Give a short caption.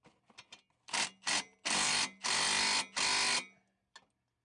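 Power impact wrench driving a socket on an extension to run up the downpipe flange nuts. Short trigger blips come first.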